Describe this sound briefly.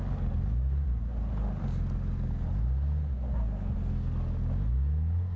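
Suzuki Escudo's engine revved repeatedly under load.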